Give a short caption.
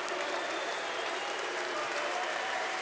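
Arena darts crowd applauding steadily, acknowledging a nine-dart finish attempt that missed on the final dart.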